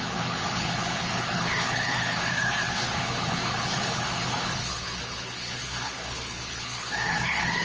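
A low steady hum that fades out about four and a half seconds in and comes back near the end, with a rooster crowing faintly in the distance about one and a half seconds in and again near the end.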